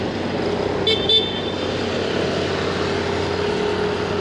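Road traffic at a busy city junction: a steady vehicle engine tone that falls slightly and fades near the end, with two short high-pitched beeps just over a second in.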